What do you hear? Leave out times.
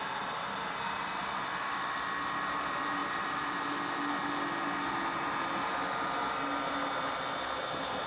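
Steady machine hum from an Ingersoll Rand XHP1170 portable air compressor, with a few faint held whining tones that creep slowly upward in pitch.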